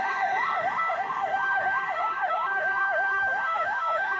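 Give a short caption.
Several ambulance sirens sounding together. Slow rising-and-falling wails overlap a two-tone siren stepping between two notes.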